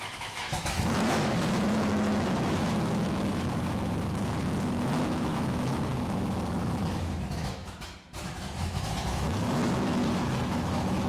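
Chrysler 440 big-block V8 with dual four-barrel carburetors, run loud and blipped by hand at the throttle linkage, its revs rising and falling. About eight seconds in it drops away briefly, then picks up again. This is a first run after the engine sat in storage since 1995; it is noisy.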